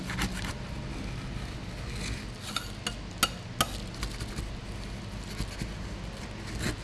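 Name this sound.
spatula scraping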